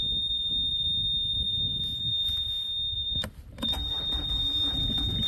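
Excavator's warning buzzer sounding one steady high-pitched tone with the key on before a cold start. It cuts off briefly about three seconds in, then sounds again over a low rumble that grows louder near the end.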